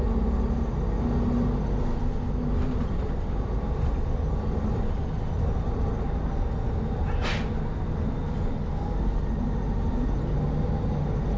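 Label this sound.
bus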